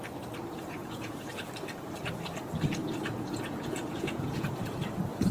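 Dogs playing: scattered light ticks and rustles, then near the end a sudden loud burst of low, pulsing growling from dogs wrestling.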